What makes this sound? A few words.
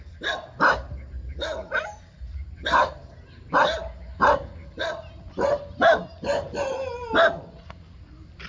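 dog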